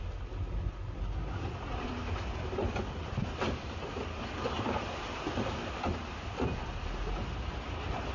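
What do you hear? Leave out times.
Dump truck's diesel engine running steadily as the hydraulic hoist raises the loaded bed. Stone and soil slide out.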